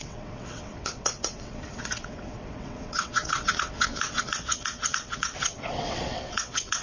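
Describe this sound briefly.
Hard plastic toy accessories handled by hand: quick clusters of clicks and taps as pieces are gripped, set down and fitted together, such as a toy hair dryer's snap-on nozzle.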